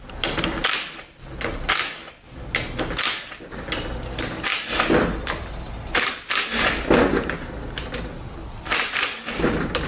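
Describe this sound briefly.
Cordless DeWalt driver backing out the bolts of a Toyota A340 automatic transmission's oil pump.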